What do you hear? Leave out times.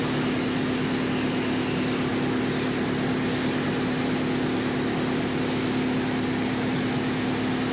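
Industrial drum wood chipper, driven by a 110 kW electric motor, running steadily. It gives a loud, constant machine noise with one strong steady hum through it and no separate knocks.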